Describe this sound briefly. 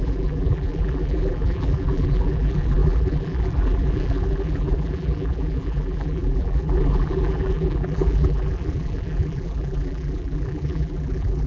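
Steady low rumble of wind buffeting the microphone, flickering in level throughout.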